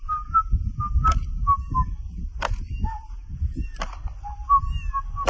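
A man whistling a marching tune in short clear notes that step up and down in pitch, over a low rumble, with a few sharp clicks scattered through.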